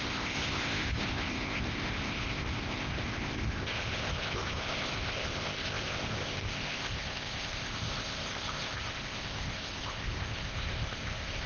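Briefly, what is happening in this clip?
Hot oil sizzling in a cast-iron kazan as pieces of meat fry, a steady crackling hiss.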